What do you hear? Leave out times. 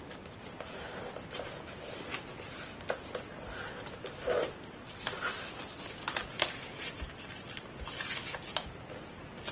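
A sheet of paper being folded by hand on a tabletop, its creases pressed flat with the fingers.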